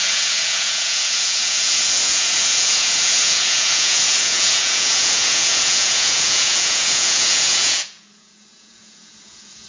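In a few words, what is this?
steam locomotive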